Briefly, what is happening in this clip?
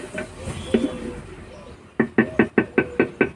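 A ladle stirring and scraping in a clay cooking pot.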